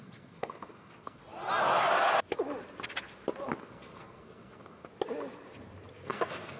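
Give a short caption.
Tennis ball struck back and forth in a long rally.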